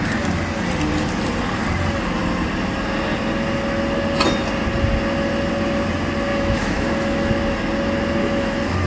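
Engine of a truck-mounted crane running steadily: a low drone with a steady whine above it, and one sharp click about halfway through.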